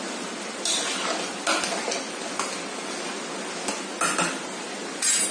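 A metal spoon clinking and scraping against a steel pressure-cooker pot of boiled rice: a string of short sharp clatters over a steady background hiss.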